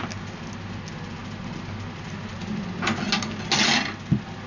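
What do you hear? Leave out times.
Small plastic clicks as a phone's flex cable connectors are handled and pressed onto the board.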